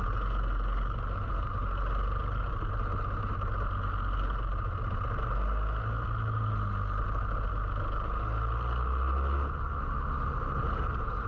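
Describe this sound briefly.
Onboard sound of a Rotax Max 125cc two-stroke kart engine at racing speed, its pitch rising on the throttle and dropping off into corners over and over.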